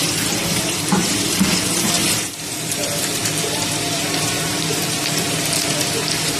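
Oil sizzling steadily in a nonstick pan as diced coconut fries with onion, chana dal and dried red chillies. A few light spatula clicks come about one and a half seconds in and near the end.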